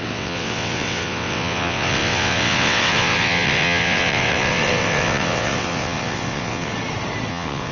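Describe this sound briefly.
Intercity coach bus pulling away and driving past close by.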